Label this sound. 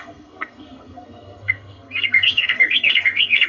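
bulbul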